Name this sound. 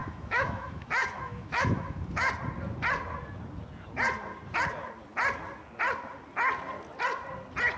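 dog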